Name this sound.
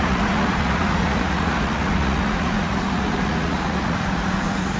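traffic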